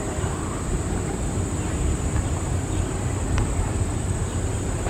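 Distant Boeing 737 jet engines running at low thrust as the airliner taxis along the runway: a steady low rumble. A steady high insect drone sits over it.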